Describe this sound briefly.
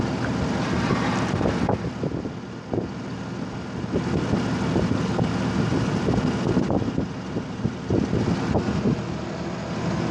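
1997 Jeep Wrangler's 4.0-litre straight-six petrol engine idling at about 1000 rpm. It is heard close over the open engine bay, with a busy ticking in the running.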